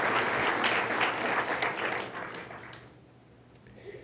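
Audience applauding, dying away about two and a half seconds in.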